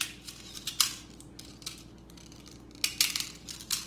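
Metal hand tools clicking and scraping against the parts of a Mobylette moped's recoil starter in a few short, sudden bursts, the loudest about a second in.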